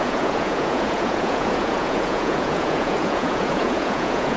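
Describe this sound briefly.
River rapids.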